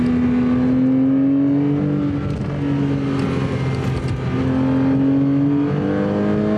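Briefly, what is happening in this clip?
2007 Porsche Cayman's 2.7-litre mid-mounted flat-six, breathing through a Fabspeed aftermarket exhaust, pulling hard under acceleration. The note climbs in pitch, drops back a couple of times and climbs again.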